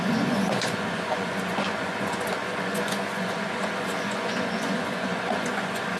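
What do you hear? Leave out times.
Small scattered clicks and taps of metal tweezers and fingers working on the opened body and internal parts of a Huawei Y7 2018 smartphone.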